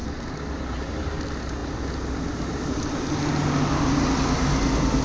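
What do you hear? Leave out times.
Riding noise from a bicycle on a wet city street: wind buffeting the microphone and tyres hissing on damp asphalt, over a steady rumble of traffic.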